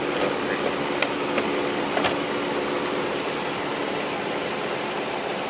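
Steady rushing noise with a faint hum, and a few light clicks about a half and one and a half seconds in as the plastic lower dash trim panel is pushed into place.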